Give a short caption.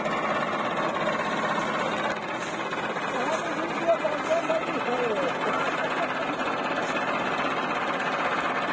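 Massey Ferguson 385 tractor's four-cylinder diesel engine running steadily with a rapid knocking clatter, faint voices behind it.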